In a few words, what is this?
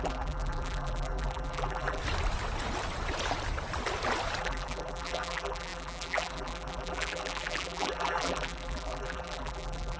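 waves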